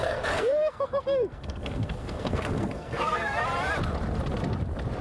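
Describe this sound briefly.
Sur-Ron Storm Bee electric motocross bike ridden hard on a dirt trail: the electric motor's whine rises and falls in pitch several times with the throttle, over the rush of the tyres on dirt and leaves.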